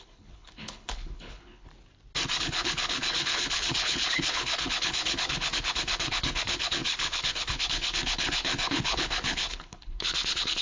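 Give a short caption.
Sandpaper rubbed by hand over a discoloured plastic radio part, stripping a stained surface layer. A few light handling clicks come first.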